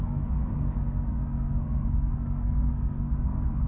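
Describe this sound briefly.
Steady engine and road noise inside the cabin of a Toyota Sienna minivan driving in traffic: a constant low rumble with a faint steady hum, no distinct events.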